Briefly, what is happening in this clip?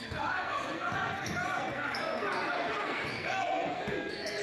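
Basketball dribbling on a hardwood gym floor amid players' and spectators' shouts, echoing in a large hall.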